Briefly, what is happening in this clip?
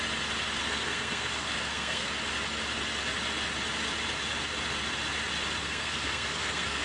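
A fire engine's diesel engine running steadily at pump speed, a constant drone with a hiss over it.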